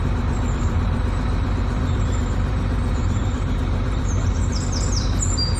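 Steady machine hum, plausibly the diesel engine of a truck-mounted borewell drilling rig running while it drills. Birds chirp in quick high runs over it in the second half.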